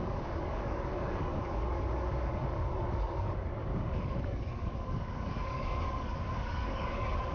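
Wind rumble on the microphone and street traffic noise while riding an electric bike, with a steady whine joining about halfway through.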